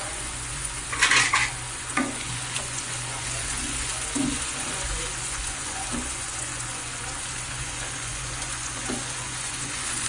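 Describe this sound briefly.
Chopped tomatoes and browned onions sizzling in hot oil in a frying pan, with a spatula now and then scraping and knocking against the pan as they are stirred.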